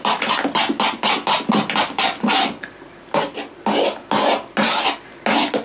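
Metal spoon stirring thick ground-lentil and rice batter in a wooden bowl: quick, even strokes about four a second, with a short break about halfway through.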